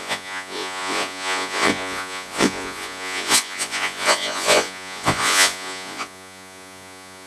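Hatchet chopping and splitting a small stick into kindling on a wooden log: about six sharp, separate chops with some scraping of wood between them.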